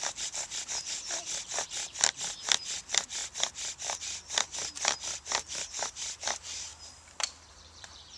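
Bow drill worked quickly back and forth: the wooden spindle rasps and squeaks in the fireboard notch with every stroke of the bow, about five strokes a second, in a friction-fire attempt. The strokes stop about six and a half seconds in, and a single sharp click follows.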